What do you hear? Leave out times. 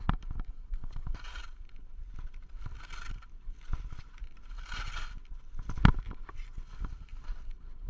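Skis running down a snowy slope.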